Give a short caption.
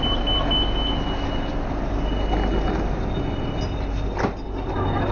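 BTS Skytrain car at a station stop.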